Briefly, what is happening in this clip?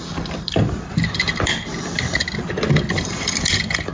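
Irregular small metal clicks and clinks as a screwdriver works a light switch's terminal screws and the switches' metal mounting straps knock together while they are wired.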